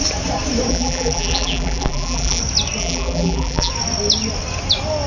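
Riverbank ambience: an insect trills in high, pulsing stretches that stop and start, while a bird gives short downward chirps. Two sharp clicks land about one and a half and three and a half seconds in, the first the loudest event.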